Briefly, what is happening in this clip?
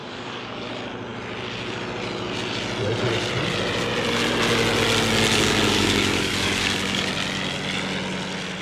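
Fokker Dr.I triplane's Oberursel rotary engine during a flypast.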